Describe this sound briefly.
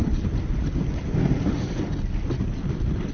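Dog sled running over packed snow behind a husky team: a steady low rumble from the runners, with wind buffeting the microphone.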